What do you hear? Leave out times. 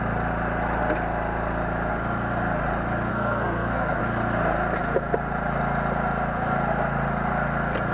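Small 9 hp engine of a towable backhoe running steadily while it drives the hydraulic digging arm. A few sharp knocks come through as the bucket works in stony soil.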